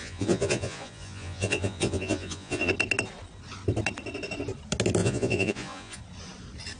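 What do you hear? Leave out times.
Hammer tapping a thin metal ring over a steel horn to shape it.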